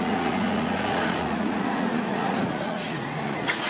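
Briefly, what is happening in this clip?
Curbtender automated side-loader garbage truck working its hydraulic arm: the engine revs up and falls back again and again as the arm grabs, lifts and dumps plastic recycling carts. Knocks and clatter of the carts and arm come over a steady mechanical noise.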